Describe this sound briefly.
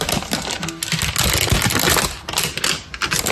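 Baking paper crackling and rustling in quick, irregular crinkles as it is peeled away from a freshly baked sponge cake.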